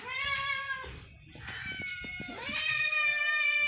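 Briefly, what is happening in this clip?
Domestic cats meowing again and again, begging for food: short arching meows and brief chirps.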